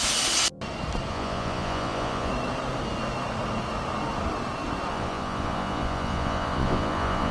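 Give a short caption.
Cordless drill motor running steadily under load, driving a loaded cart through a gear drive, with a thin high whine over a rough mechanical hum.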